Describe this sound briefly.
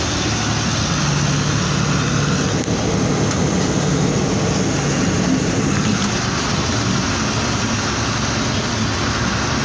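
Truck engine running with road noise, heard from inside the cab while driving: a steady rumble with a low engine hum that fades in and out.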